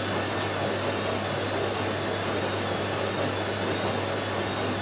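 Automatic washing machine draining: the drain pump runs with a steady low hum under an even rush of water.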